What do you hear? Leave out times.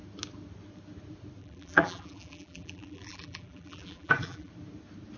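Small ticks and handling sounds of hands working ribbon, pins and glue.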